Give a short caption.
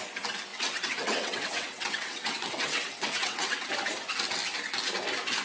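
A bulldog puppy gives about five short yaps and whines, spread out, while its claws scratch and click on a treadmill belt.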